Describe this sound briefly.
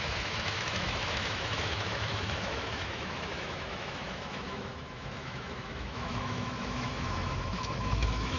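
Märklin H0 model train with tinplate coaches running on metal track.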